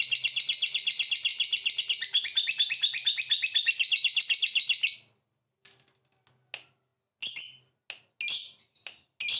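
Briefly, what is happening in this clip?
Lovebird giving its long 'ngekek' chatter.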